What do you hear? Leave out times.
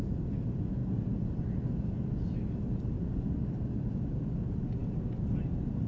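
Steady low drone of an airliner's jet engines and rushing air, heard from inside the passenger cabin during the climb after takeoff.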